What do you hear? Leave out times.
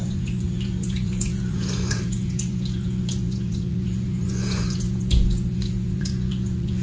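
PetSafe electric pet water fountain running: a steady pump hum under water trickling and dripping from the spout into the bowl.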